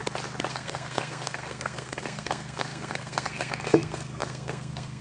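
An audience applauding, a dense patter of individual claps that thins out near the end, over a steady low hum.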